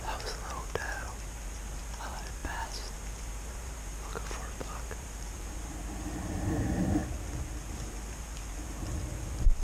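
A person whispering in several short, faint phrases, with two sharp knocks at the very end.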